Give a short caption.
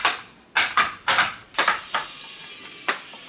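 Hand carving of a wood block held in a metal bench vise: a chisel driven into the wood in a series of sharp, irregular knocks.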